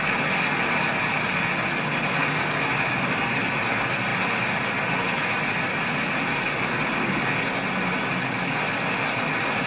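Ariane 4 rocket firing its engines and strap-on boosters as it climbs after lift-off: a steady, even rushing noise without distinct tones.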